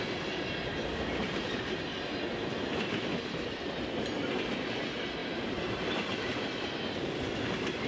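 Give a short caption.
Freight train of covered hopper and tank cars rolling steadily past: a continuous rumble and clatter of steel wheels on the rails.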